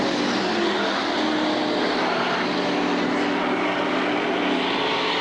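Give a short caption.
A field of modified race cars running laps at speed, several V8 engines at once, their pitch rising and falling as they work through the corners and come past.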